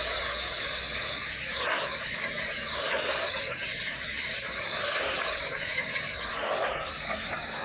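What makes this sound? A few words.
pressure washer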